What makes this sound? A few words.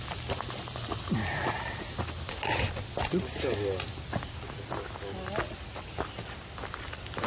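footsteps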